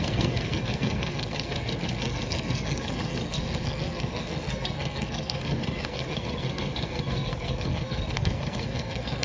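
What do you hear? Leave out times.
Rural outdoor ambience.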